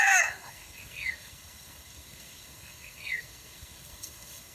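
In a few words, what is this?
rooster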